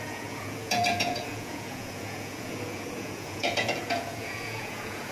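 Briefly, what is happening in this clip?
Raw eggs being set by hand into a metal pot of water, knocking against the pot and each other: three short clusters of clinks with a slight ring.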